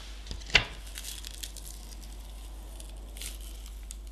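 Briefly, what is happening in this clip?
Clear plastic acetate cake collar crinkling as it is peeled away from a set mousse cake.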